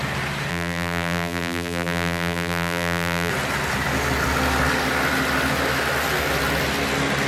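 Model diesel locomotives and freight cars rolling past on the layout track: a steady mechanical hum and rumble that grows a little louder as the locomotives go by about halfway through.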